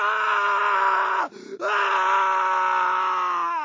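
A person screaming: two long held cries with a short break for breath between them, the second falling in pitch as it dies away.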